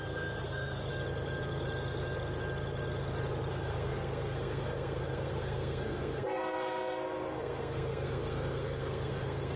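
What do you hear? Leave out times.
CN GE ES44DC diesel-electric locomotive approaching and passing at speed.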